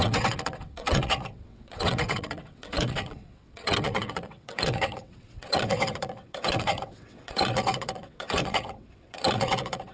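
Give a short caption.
Magnetic Flagman wigwag crossing signal mechanism running.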